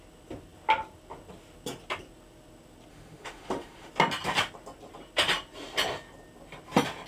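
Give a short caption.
Dishes and cutlery handled at a kitchen counter: irregular clinks and knocks.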